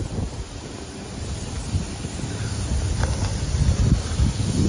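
Wind buffeting a phone microphone outdoors, an uneven low rumble.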